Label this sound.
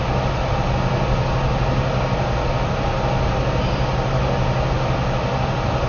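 room tone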